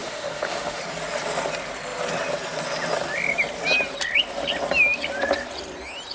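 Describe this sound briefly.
Hand-cranked meat grinder turning, its auger grinding chocolate-coated ice cream bars. The noise is dense and steady.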